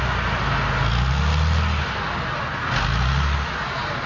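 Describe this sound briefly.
Heavy diesel engine of an eight-wheeled military truck tractor pulling hard as it climbs over a dirt mound.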